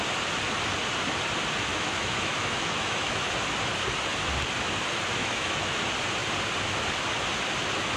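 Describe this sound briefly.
Waterfall cascading over rocks: a steady, loud rush of falling water.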